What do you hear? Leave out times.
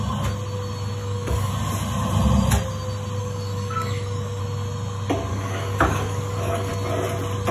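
Numatic Henry vacuum cleaner running steadily, a constant motor hum with a held tone. Scattered knocks and clicks of the metal wand and hose being handled.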